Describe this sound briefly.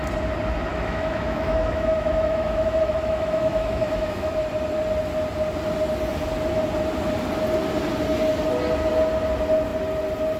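Pesa Dart ED161 electric multiple unit pulling into the platform, its rumble growing steadily louder as it comes alongside, with a steady high whine throughout.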